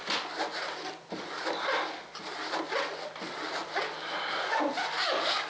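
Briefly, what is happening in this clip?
Brush scrubbing and stippling epoxy resin into wet carbon-fibre cloth on a wing mould.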